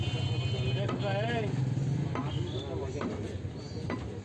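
Heavy butcher's cleaver chopping beef on a wooden log chopping block: about five sharp chops at uneven intervals, roughly a second apart.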